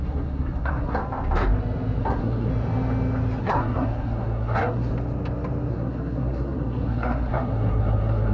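JCB JS130 tracked excavator heard from inside its cab: the diesel engine running steadily under load, with a humming tone that shifts as the arm works, and several sharp clunks and knocks from the digging, the loudest about three and a half seconds in.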